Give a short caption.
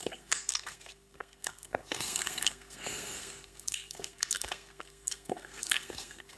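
Close-miked mouth sounds of licking thick coconut yogurt off a finger: a dense, irregular stream of wet smacks, sucks and lip clicks.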